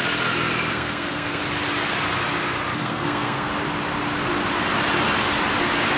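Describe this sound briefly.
City road traffic, mostly motorbikes and scooters, passing on a bridge roadway, rising and fading in several slow swells over a steady low hum.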